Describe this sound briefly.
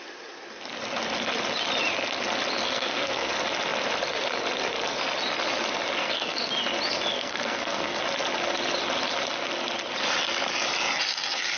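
Paella rice simmering and sizzling in a non-stick pan, a steady dense hiss.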